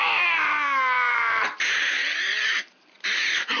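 A person's voice giving a long, high scream that slides down in pitch, voicing a paper puppet chicken being sent flying. It is followed by about a second of hissing noise.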